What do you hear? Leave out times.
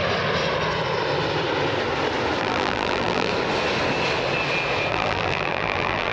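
A Boeing 747-400's four turbofan engines, a steady jet noise with a faint high whine that slides slightly lower, as the airliner passes close on final approach and comes in to land.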